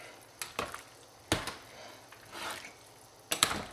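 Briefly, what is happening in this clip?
A spoon stirring chunky chicken-and-pineapple stew in a Nesco electric roaster oven's cooking well: about eight irregular clacks of the spoon against the pot, with wet squelching of the saucy food between them.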